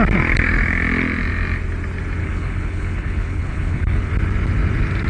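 Motorcycle engine running steadily while riding, under wind rumbling on the microphone. A higher engine note in the first couple of seconds eases off.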